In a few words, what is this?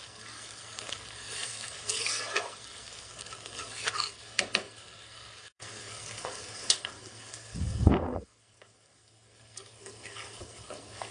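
frying food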